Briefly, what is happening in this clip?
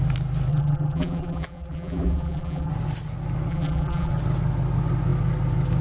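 Mitsubishi L300 4x4 van's 2.4-litre 16-valve petrol engine working under load as the van crawls backward up over rocks.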